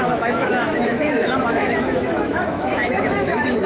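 Speech: a woman talking into a microphone, with crowd chatter from many people behind her.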